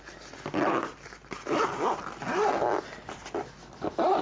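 Zipper on a HotLogic soft-sided food-warming bag being pulled closed around the bag in several pulls, mixed with some pitched, voice-like sounds.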